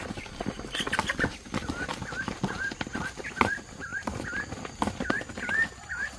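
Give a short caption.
Domestic fowl calling.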